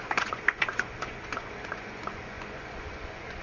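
Audience applause tapering off into a few scattered claps over the first second or so, then dying away to a low steady background.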